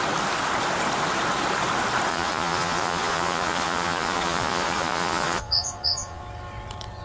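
River water rushing over a low weir, a steady rush that cuts off about five and a half seconds in. Two short bird chirps follow against quieter background.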